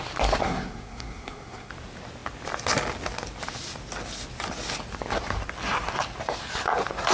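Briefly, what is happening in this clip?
Paper being handled, crinkled and torn.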